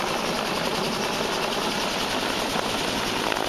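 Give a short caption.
Marine AH-1W SuperCobra attack helicopter flying low overhead: a steady, loud rotor and turbine noise, mixed with the dense rush of its rotor wash blowing debris about.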